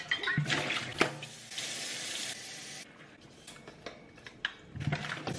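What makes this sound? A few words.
running water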